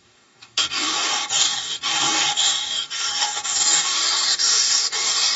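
Steel knife blade scraped back and forth on a wet Mojino 400/1000 combination whetstone, rasping strokes about twice a second that begin about half a second in.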